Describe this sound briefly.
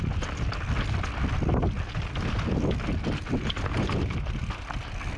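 Wind buffeting the microphone of a camera riding a mountain bike downhill, with the tyres rolling over a dirt trail and the bike clattering over bumps and roots.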